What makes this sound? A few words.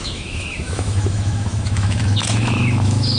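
bird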